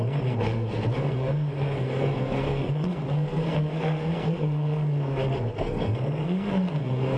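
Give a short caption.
Off-road rally buggy's engine heard from inside the cockpit at race pace, running loud throughout.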